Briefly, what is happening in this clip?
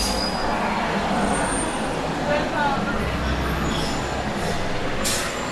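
City street ambience: traffic running past.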